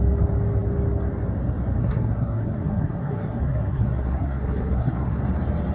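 Diesel engines of a Tatra 815 dump truck driving in and a Komatsu PW 140 wheeled excavator at work, a steady low rumble.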